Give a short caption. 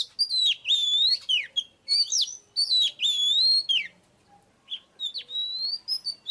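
Oriental magpie-robin singing: a fast, varied string of clear whistles, sweeps and trills, broken by a few short pauses.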